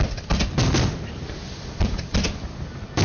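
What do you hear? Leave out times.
Fireworks display: aerial shells launching and bursting in rapid volleys of loud bangs, with a low rumble lingering between them.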